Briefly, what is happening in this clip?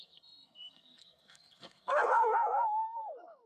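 A dog vocalising.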